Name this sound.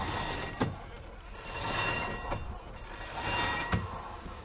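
pulley block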